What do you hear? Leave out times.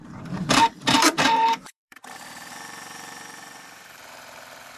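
Viking embroidery machine stitching.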